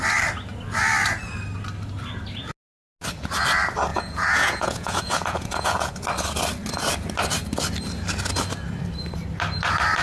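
Crows cawing over and over, then a quick run of sharp scraping clicks as fresh coconut meat is scraped out of the half shell with a spoon. The sound cuts out for a moment about two and a half seconds in.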